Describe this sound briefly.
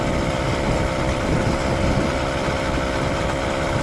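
Small 80cc two-stroke motorized bicycle engine running steadily at cruising speed, over a rough rumble of wind on the microphone.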